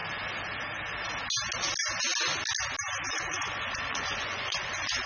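Irregular metallic clinks and rattles at a vial filling and capping machine, starting about one and a half seconds in, over a steady low hum.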